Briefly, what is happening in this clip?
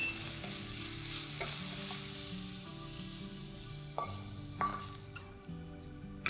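Chopped dried radish sizzling in oil in a frying pan, stir-fried with a wooden spatula that knocks and scrapes on the pan again and again.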